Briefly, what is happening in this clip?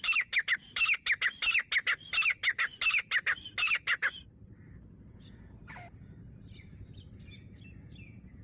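Grey francolin calling loudly.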